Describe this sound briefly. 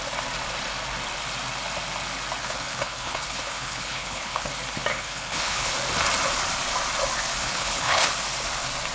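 Meat juices sizzling and bubbling in a hot stainless steel sauté pan, the sizzle growing louder, with a few knocks and clinks of utensils on the pan.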